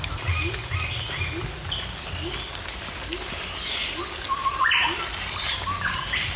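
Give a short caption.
Birds chirping in short calls, faint.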